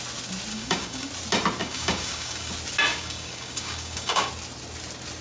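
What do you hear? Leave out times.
Food sizzling in a frying pan on the stove, with a metal utensil clinking and scraping against the pan at irregular moments.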